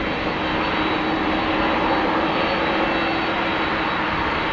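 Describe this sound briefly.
Boeing 767-300ER's two jet engines running at taxi power as the airliner taxis.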